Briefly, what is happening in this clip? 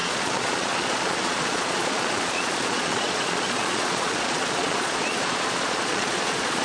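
A river swollen by fresh rain, its water rushing in a steady, loud roar of whitewater.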